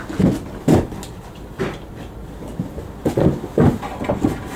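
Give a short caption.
Wooden boards clattering and knocking as they are handled.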